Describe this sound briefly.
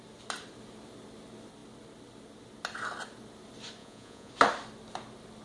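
Stainless steel measuring cup scooping cooked rice and knocking against the pot and a plastic meal prep tray.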